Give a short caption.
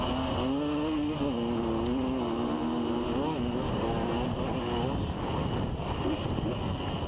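Off-road dirt bike engine ridden hard, its revs rising and falling again and again as the rider accelerates and shifts across rough grass.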